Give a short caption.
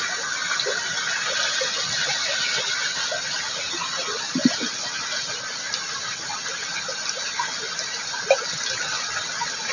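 Water running in a small ditch, a steady rushing burble.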